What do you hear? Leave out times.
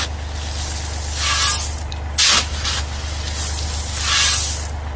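Shovel scooping gravel out of a bulk bag and tipping it onto the ground.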